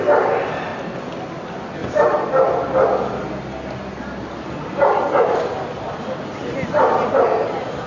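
A dog barking in short bouts, about five of them roughly two seconds apart, over the steady murmur of a large hall.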